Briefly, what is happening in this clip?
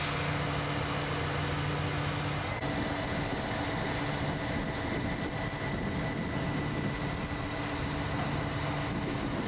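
Heavy tow truck's engine running steadily with a deep, even drone, powering the winch that is pulling a pickup out of the water on its cable.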